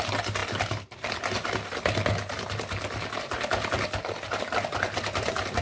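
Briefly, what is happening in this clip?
Coil whisk beating a liquid mixture of egg and melted butter in a bowl: a fast, steady rattle of wire clicking against the bowl.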